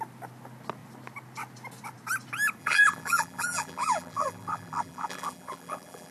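Two-week-old American Pit Bull Terrier puppy whimpering in a run of short, high squeaks that rise and fall, loudest about three seconds in and thinning out toward the end.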